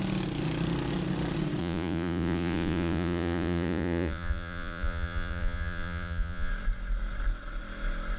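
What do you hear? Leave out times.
Pit bike's small single-cylinder four-stroke engine running and revving up and down under way, picked up close by an on-bike camera.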